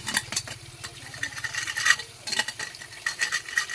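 Small metal trowel scraping dried moss off a concrete wall, in short, irregular scratching strokes. A low, steady hum like a running motor lies underneath.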